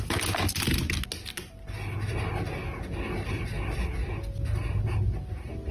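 Clicks and clatter of pens being handled in a clear plastic pencil case. About one and a half seconds in, this gives way to a felt-tip marker rubbing steadily across notebook paper in slow strokes.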